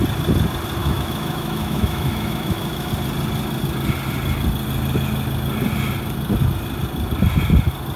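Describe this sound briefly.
Iveco Daily van's diesel engine idling steadily.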